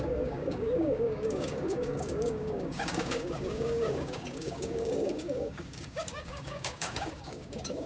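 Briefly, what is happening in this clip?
Domestic pigeons cooing continuously, several birds at once, with occasional quick wing flaps as birds fly in and land.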